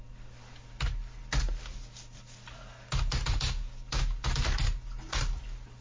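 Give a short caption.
Computer keyboard being typed on in irregular runs of keystrokes.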